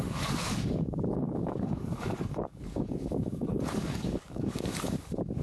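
Wind buffeting the action camera's microphone: a loud, unsteady rumble with four or five surges of hiss.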